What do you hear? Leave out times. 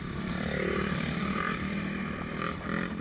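Suzuki DRZ400SM's single-cylinder four-stroke engine running under way, its pitch rising and falling with the throttle.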